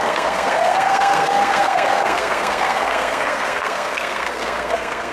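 Congregation applauding in a hall, loudest at first and gradually tapering off, with a single voice calling out over the clapping about half a second in.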